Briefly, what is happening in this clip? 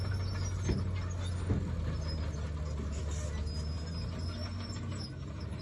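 Heavy diesel earthmoving machinery, a bulldozer with dump trucks working alongside, running steadily, the engine note swelling and shifting as it works.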